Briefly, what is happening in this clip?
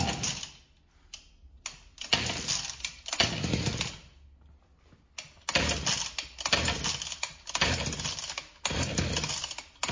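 Recoil starter of a 1999 Husqvarna 252RX two-stroke brush cutter pulled over and over, about twenty pulls in quick succession with a few short pauses, the engine turning over without starting. The engine has just had its piston refitted, and the owner blames the piston for it not running.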